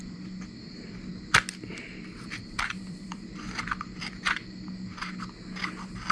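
A carving knife slicing thin shavings from a cherry wood spoon during finishing passes. It makes a quiet run of short, crisp cuts at irregular intervals, the sharpest about a second in.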